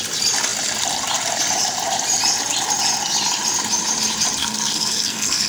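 Water poured in a steady stream into a small plastic cup, filling it.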